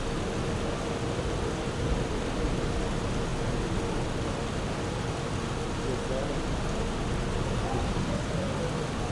Gyumri, Arménie - Gyumri railway station
Into the Gyumri station, rain falling. A train is coming from Erevan and is going to Batumi (Georgia) and after, the Gyumri-Erevan train is leaving. Into the Gyumri station, announcements are loud, and the time is very-very long ! Everything is slow. It's a forbidden sound. The station master went 4 times to see me and was aggressive. At the end, I had to leave.
Gyumri, Armenia, 9 September 2018